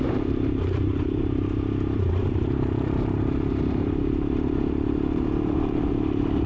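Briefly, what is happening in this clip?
Motorcycle engine running steadily at moderate speed, its note dipping briefly a few times.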